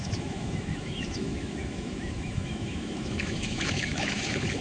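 Wind rumbling on the microphone. From about three seconds in, water splashes and sloshes as a person wades through shallow floodwater over mud.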